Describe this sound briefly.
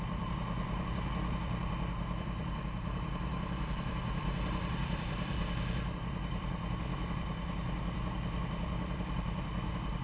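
Motorcycle engine running steadily under way, with wind rushing past.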